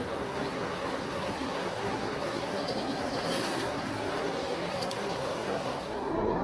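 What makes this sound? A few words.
river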